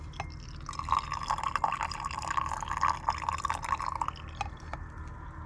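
Brewed coffee trickling and dripping from a red plastic pour-over filter into a ceramic mug, from about half a second in until it tapers off a little after the middle. A low steady hum runs underneath.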